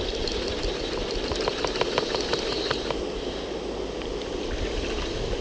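Steady rush of a fast-flowing river, with a scatter of faint light clicks about one to three seconds in.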